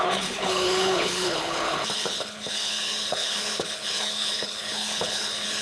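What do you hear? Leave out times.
Immersion (stick) blender running in a glass bowl of chocolate cheesecake batter.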